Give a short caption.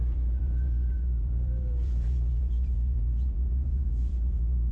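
Scania truck's diesel engine running at low speed, heard inside the cab as a steady low drone, with scattered faint clicks and knocks from the cab.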